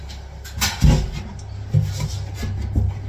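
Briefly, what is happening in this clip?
Scattered knocks and small hard clinks from work on a kitchen worktop being fixed down to its base units.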